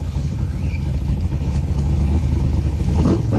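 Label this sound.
car engine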